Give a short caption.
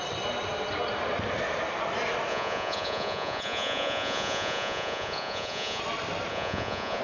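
Basketball bouncing on a hardwood court, with players' voices, in a large, echoing hall.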